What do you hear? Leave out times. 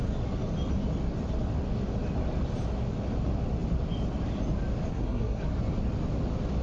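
MTR MLR electric multiple unit, a 1980s Metro Cammell train, running at speed at about 80–85 km/h: a steady, even rumble of wheels on rail and running gear.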